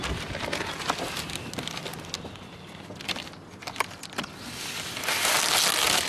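A sheet of Vycor enV-S house wrap rustling and crinkling as it is handled and pressed flat against the wall, with a few light ticks and a louder rustle about five and a half seconds in.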